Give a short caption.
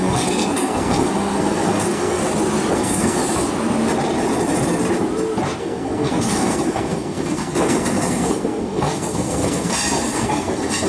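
Class 313 electric multiple unit pulling out.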